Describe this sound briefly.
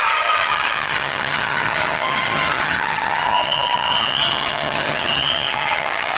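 Ice hockey play in a rink: repeated sharp slams and thuds of the puck, sticks and players hitting the boards and glass, over a background of voices.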